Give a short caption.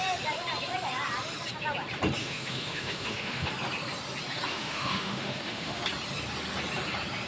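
Compressed-air paint spray gun hissing steadily as it sprays paint onto a car's boot lid.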